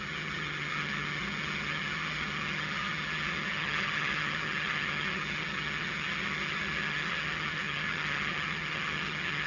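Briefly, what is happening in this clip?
Snowmobile engine running steadily at speed, heard close up, under a constant rushing noise from the ride.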